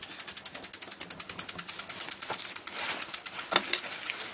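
Freewheel pawls in the rear hub of a B'Twin mountain bike ticking rapidly and evenly as the back wheel spins freely, about ten clicks a second.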